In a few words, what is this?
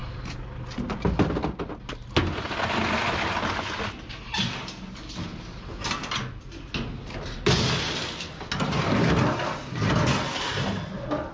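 washing machine cabinet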